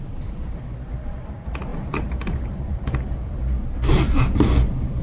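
A few scattered light clicks from a desk computer's keyboard and mouse, then a short, louder burst of noise about three and a half seconds in, over a low steady hum.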